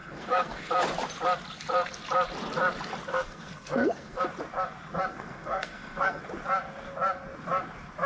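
A flock of geese honking: a faint, steady series of short calls, about two to three a second.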